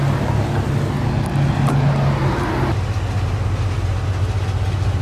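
A vehicle engine idling with a steady low hum. The noise above the hum thins out about two and a half seconds in.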